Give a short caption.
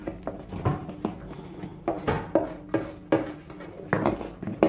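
Thick fruit-cake batter being stirred by hand in a stainless steel bowl.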